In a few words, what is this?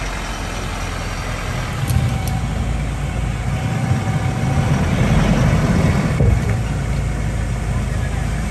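truck engine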